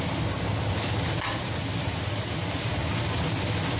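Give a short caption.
Diced corn and vegetables sizzling in a stainless steel wok as they are stir-fried with a metal spatula. The spatula scrapes the pan and clicks against it a couple of times.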